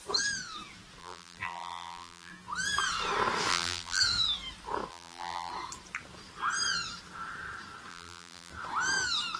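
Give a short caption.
Kittens mewing faintly while playing.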